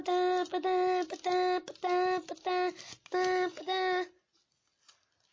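A child's voice chanting one syllable on a single steady note, about eight times at roughly two a second, imitating a washing machine's sound; it stops about four and a half seconds in.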